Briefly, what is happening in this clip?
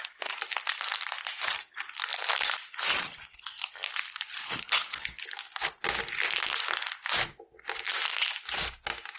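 Slime mixed with popping clay being squeezed and kneaded by hand, giving irregular bursts of crackling and crunching as the clay beads pop and the slime tears.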